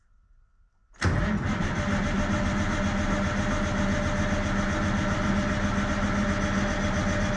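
Heavy truck's Cummins diesel engine cranking on the starter motor for about six and a half seconds without firing, a steady even churn that starts suddenly and stops. The engine will not start after repairs to the ECM ground and a pressure sensor's wiring.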